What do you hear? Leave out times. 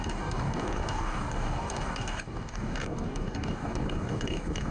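Wind buffeting the microphone of a moving bicycle, with a steady rumble of tyre and road noise and a scatter of light, irregular ticks and rattles.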